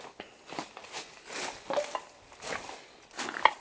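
Footsteps crunching over rubble and broken debris: an irregular run of crunches and scrapes, the sharpest a crunch near the end.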